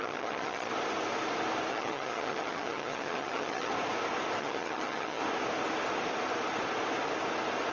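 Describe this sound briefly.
Light single-engine propeller plane heard from inside the cockpit: the engine, throttled back for a power-off approach, runs steadily under the rush of airflow.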